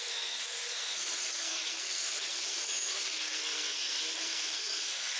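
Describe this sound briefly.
Metalworking in a knife-making shop.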